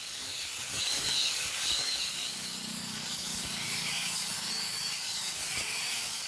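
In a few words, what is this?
angle grinder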